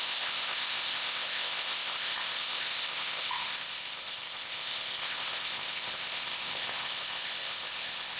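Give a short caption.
Chicken wings frying in hot oil in a stainless steel pot.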